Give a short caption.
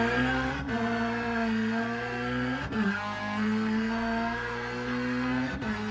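K24-swapped Honda Civic EK accelerating through the gears, heard from inside the cabin.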